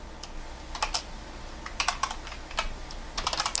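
Typing on a computer keyboard: scattered keystrokes, with a quick run of keys near the end.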